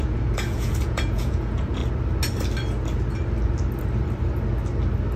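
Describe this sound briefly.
Cutlery clicking and clinking against a dish while eating.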